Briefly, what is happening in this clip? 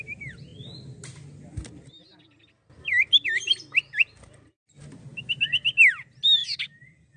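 Common iora singing in bursts: four short phrases of quick, looping whistles, one of them a brief even trill, with a few sharp clicks between phrases.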